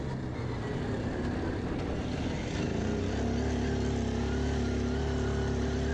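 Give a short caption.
Quad bike engine running while being ridden, holding a steady note for long stretches.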